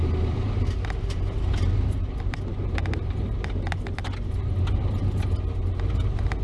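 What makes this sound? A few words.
car engine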